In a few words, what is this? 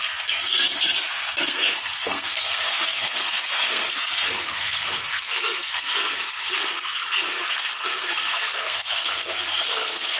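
frying food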